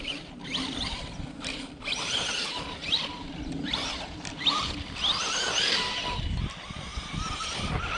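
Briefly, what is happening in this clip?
Arrma Big Rock V3 3S RC monster truck's brushless electric motor whining up and down as the throttle is worked.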